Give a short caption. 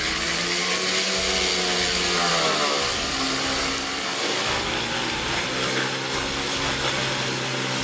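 Diesel engine of a Vermeer WC2500XL whole-tree chipper running under load as it chips trees, with the grinding of wood being chipped.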